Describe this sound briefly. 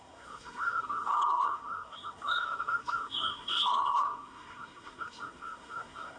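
Zebra dove (perkutut) singing its rolling coo: a quick run of short cooing notes ending in a louder note.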